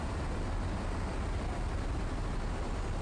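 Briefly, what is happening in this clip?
Steady low rumble of engines and machinery on a car ferry's vehicle deck.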